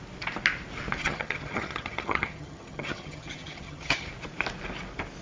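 Pages of a paper instruction booklet being handled and turned: soft rustling with scattered crinkles and ticks, a few sharper ones standing out.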